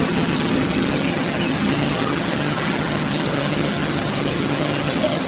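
Low rumble of an electric train receding into the distance, slowly fading, with a few faint bird chirps near the end.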